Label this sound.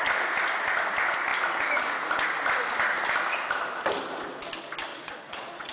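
table tennis ball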